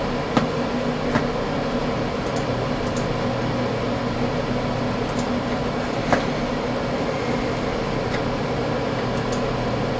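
Steady fan hum and room noise from computer and test equipment, with a few faint computer-mouse clicks, the clearest about six seconds in.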